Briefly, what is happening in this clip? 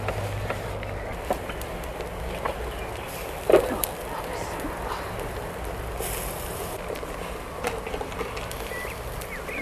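A few sharp clinks and knocks of a metal baking tray and utensils being handled over a quiet outdoor background.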